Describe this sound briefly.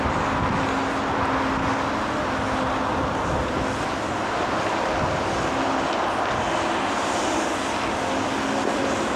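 Large Caterpillar hydraulic excavator's diesel engine running steadily as it digs through broken rock, with a few sharp knocks of rock striking the steel bucket.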